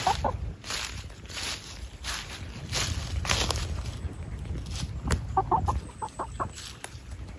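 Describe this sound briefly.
Americana hen clucking quietly while foraging: a few short clucks.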